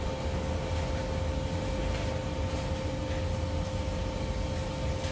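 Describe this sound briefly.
Coin-operated tumble dryer running with clothes tumbling in the drum.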